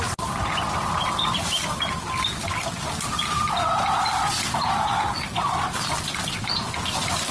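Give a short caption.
Chickens clucking and calling.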